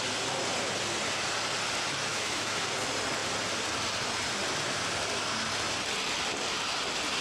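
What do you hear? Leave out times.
Steady hissing background noise of a large model railway exhibition hall, with no clear single source.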